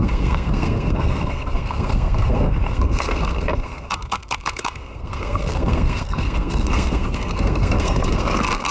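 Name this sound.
airsoft gun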